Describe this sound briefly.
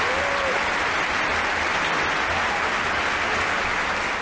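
Concert-hall audience applauding.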